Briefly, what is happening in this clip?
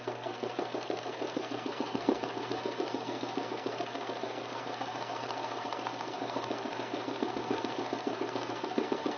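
Kenmore 158.1914 sewing machine stitching continuously at a steady speed for free-motion embroidery: a fast, even run of needle strokes over the motor's hum.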